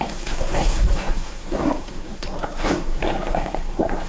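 Drinking from fast-food cups: sips through a plastic straw, with small mouth and chewing sounds and a few soft knocks.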